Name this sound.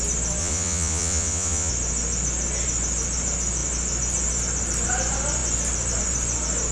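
electrical hum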